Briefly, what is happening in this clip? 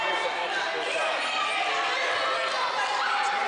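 Basketball bouncing on a hardwood gym floor amid the overlapping chatter and shouts of players and spectators.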